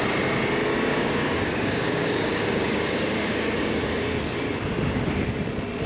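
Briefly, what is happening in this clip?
KTM Super Adventure's V-twin engine running as the motorcycle is ridden.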